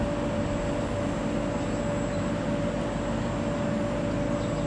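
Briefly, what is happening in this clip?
Steady vehicle running noise with a droning whine made of two held pitches.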